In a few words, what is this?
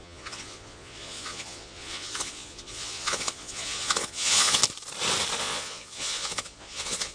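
skis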